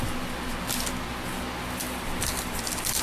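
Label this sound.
card wrapper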